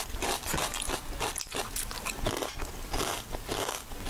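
A person chewing food from a bowl of malatang right at a lapel microphone. It is a quick run of short wet mouth clicks, several a second.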